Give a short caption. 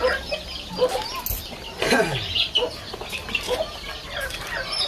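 Birds calling through the whole stretch, many short repeated clucking and chirping calls.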